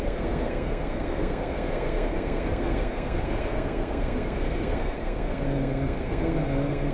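Royal Enfield Himalayan 450 single-cylinder motorcycle running on the move, with steady wind rush on the microphone covering much of the engine.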